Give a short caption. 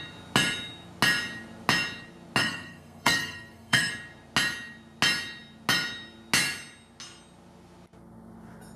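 Hand hammer striking a red-hot 1018 steel rivet blank set in a bolster block on an anvil, spreading its head.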